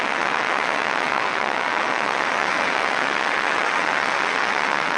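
Steady hiss of street traffic on wet asphalt: car tyres swishing over the wet road, with no single vehicle standing out.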